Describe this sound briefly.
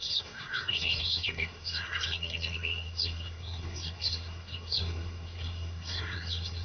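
Common babbler nestlings begging at the nest while being fed: faint bursts of rapid, high chattering calls that come and go.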